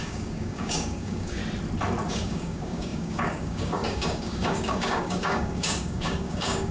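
Scattered light clicks and small rattles of hands working the red plastic blade guard loose from a bandsaw's upper guide assembly, over a steady low hum.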